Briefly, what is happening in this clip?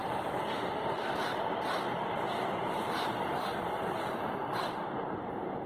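São Paulo Metro train running past on elevated track: a steady rumble of steel wheels on rail with a whining tone, and irregular clacks as the wheels cross rail joints.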